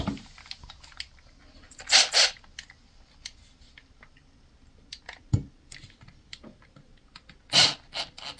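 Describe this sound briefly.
Electric drill with a thin twist bit boring pilot holes into PVC end caps, in two long spells of drilling, one per cap, each broken by short stops as the trigger is released. A few light clicks of handling come before the first spell.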